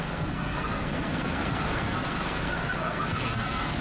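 Small sea waves washing in against the shore, with wind rumbling on the microphone.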